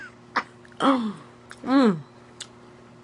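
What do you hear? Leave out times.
A woman's short throaty vocal sounds without words.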